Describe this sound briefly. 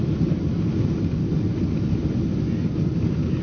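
Cabin noise inside a Boeing 777-200 airliner on the ground: a steady, even low rumble of the engines and airflow.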